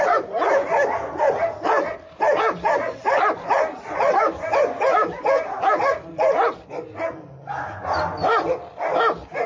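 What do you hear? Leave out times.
A young male crossbred guard dog barking rapidly and without let-up.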